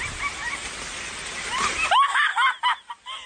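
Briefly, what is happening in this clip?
Heavy rain pouring with a steady hiss and a few short cries.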